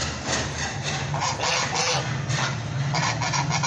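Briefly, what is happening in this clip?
Domestic white geese honking repeatedly in short bursts of calls, with quieter gaps between them.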